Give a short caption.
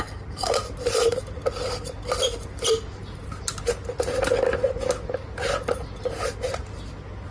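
Plastic parts of a portable blender being handled.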